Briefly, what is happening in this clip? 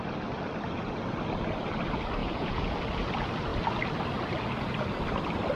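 Steady rustling of tall dry grass and brush against legs and clothing while walking, with faint footfalls, growing slightly louder.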